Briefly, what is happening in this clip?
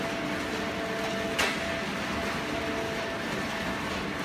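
Hydraulic horizontal waste-paper baler running: a steady machine hum over a noisy din.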